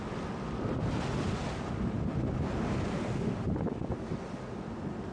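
Wind buffeting the microphone and water rushing and splashing against the hull of a water taxi running over choppy water, with a louder splash about four seconds in as the boat bounces on the waves.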